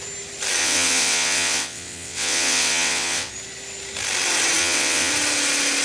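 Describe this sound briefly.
Bauer cordless drill boring anchor holes into a concrete floor.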